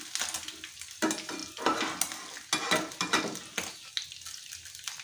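Shredded fish sizzling in hot oil in a wok as it is fried crisp, with a metal spatula scraping and clicking against a wire spider strainer while the fish is lifted out. The sound cuts off suddenly near the end.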